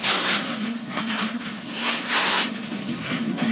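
Gift wrapping paper being torn and rustled as a present is unwrapped, in several short irregular bursts.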